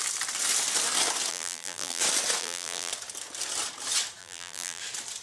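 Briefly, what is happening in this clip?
Heavy-duty aluminium foil crinkling and crackling as several layers are peeled back and pulled away by hand. It comes in loud bursts.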